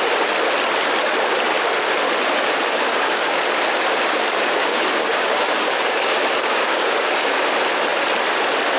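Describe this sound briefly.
Shallow rocky stream running steadily, water rippling and splashing over stones in a small riffle.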